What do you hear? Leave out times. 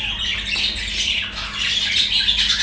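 Budgerigars chattering: a continuous stream of squawks and scratchy warbling chirps.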